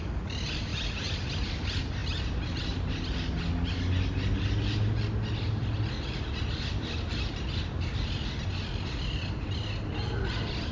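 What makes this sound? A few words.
animal chirps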